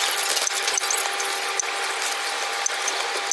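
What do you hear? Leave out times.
Plastic crinkling and rustling, a dense crackle of small clicks, as groceries are handled and bagged at a supermarket self-checkout.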